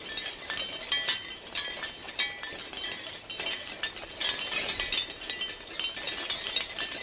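Seashell wind chime, with the shells knocking together in quick, irregular clusters of faint, bright clinks and rattles.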